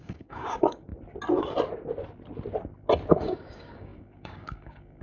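A cardboard subscription box being opened and the card and papers inside handled: irregular rustles and scrapes, with a sharp tap about three seconds in.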